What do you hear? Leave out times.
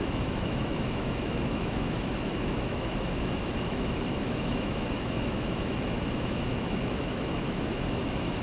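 Steady hiss of background noise with two faint, steady high-pitched tones running under it, and nothing else happening.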